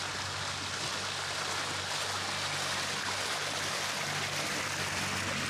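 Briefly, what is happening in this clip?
A boat's engine running with a steady low drone, under a rush of water and wind that grows gradually louder.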